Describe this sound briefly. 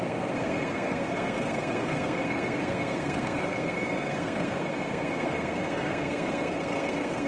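Class 20 D8098 and Class 31 D5830 diesel locomotives, with English Electric 8SVT and 12SVT engines, working hard as they pull a train away.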